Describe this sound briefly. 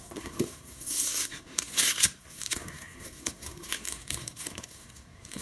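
Tape being peeled and torn off a cardboard box in irregular rips.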